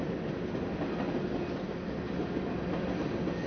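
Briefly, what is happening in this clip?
Freight train of covered hoppers and tank cars rolling past on a curve: a steady rumble of wheels on rail.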